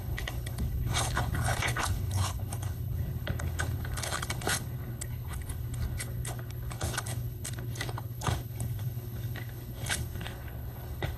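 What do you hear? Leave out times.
Shattered iPad screen glass crackling and crunching as a thin pry tool is worked under its edge and the screen is lifted from the frame.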